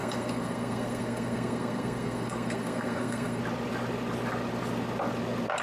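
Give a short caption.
Metal clicks and clinks from a milling machine's drill chuck as a twist drill is fitted and the chuck is tightened.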